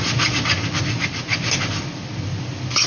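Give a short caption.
Small rubber eraser, shaped like a chocolate frog, rubbing back and forth over pencil writing on a paper notepad.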